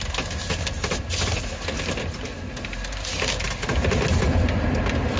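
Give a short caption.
Cabin noise of a 2018 Dodge Grand Caravan driving.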